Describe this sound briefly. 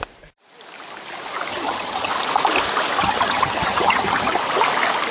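Small waves lapping and trickling over a pebbly lakeshore.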